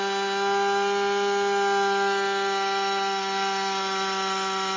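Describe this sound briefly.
Moki 61 LS two-stroke glow engine with a 12x6 prop running on a test stand on its first run. It runs slowly at about 3,500 rpm.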